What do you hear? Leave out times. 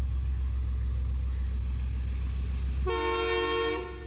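Class M2 diesel locomotive's engine running as it pulls a train out.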